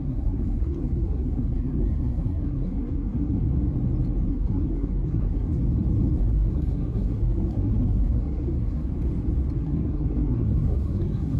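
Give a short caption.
Steady low rumble of a car driving at road speed, heard from inside the cabin: engine and tyre noise with gentle swells in level.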